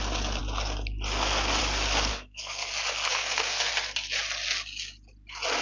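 Thin plastic packaging crinkling and rustling as a parcel bag is handled and opened, in several stretches with short breaks.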